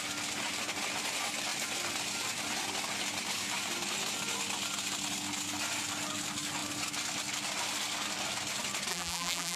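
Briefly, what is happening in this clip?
Twin-shaft industrial shredder running steadily, its cutters taking in sheet panels: an even mechanical din with a faint low hum under it.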